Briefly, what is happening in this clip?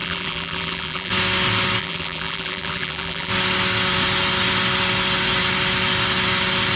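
Atlas Copco ZT37 two-stage oil-free rotary screw air compressor running loaded, with its elements hot and the intercooler under pressure. A steady low hum of a few even tones sits under a strong, airy high-pitched hiss, unchanging and with no cycling.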